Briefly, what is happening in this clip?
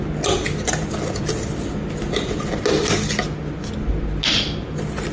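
Cardboard packaging of a portable desk fan being opened and handled: scattered scrapes, rustles and light taps of box and paper.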